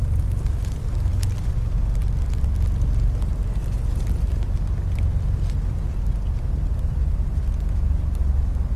Rue de l'Arnière, Orgerus, France - Wheat field still green, growing about 20 centimeters in April
The wind came from the west-south west.
The fields are still green and fresh.